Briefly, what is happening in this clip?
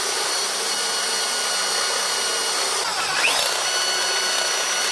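Cordless drill boring into a steel bar.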